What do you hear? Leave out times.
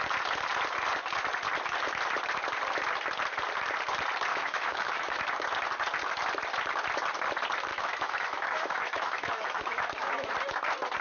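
A crowd applauding, a long steady round of clapping.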